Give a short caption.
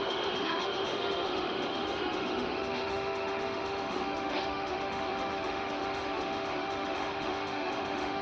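Copper-melting furnace running: a steady mechanical hum and hiss with a constant high whine, and a few faint ticks.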